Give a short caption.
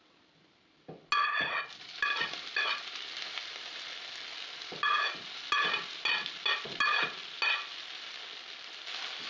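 Chopped tomatoes sizzling in hot oil in a non-stick wok while they are stirred with a wooden spatula.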